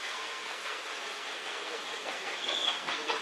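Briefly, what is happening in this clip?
Passenger railroad cars rolling past on a curve, their wheels rumbling over the track with occasional clunks.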